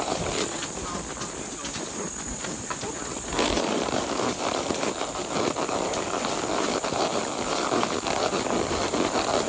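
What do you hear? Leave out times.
Hoof falls of a horse on the move, with a running outdoor rustle.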